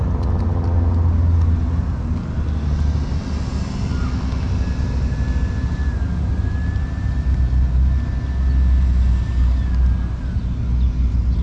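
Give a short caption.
Road traffic: a motor vehicle passing.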